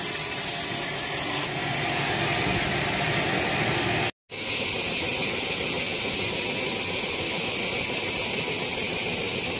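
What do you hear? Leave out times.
Band sawmill running and sawing through a weathered teak log, with a steady, dense, high-pitched cutting noise.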